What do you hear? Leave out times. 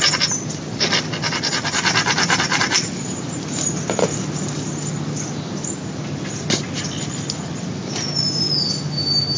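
Scraping and scratching of hand tools on a piece of green sheen obsidian during knapping.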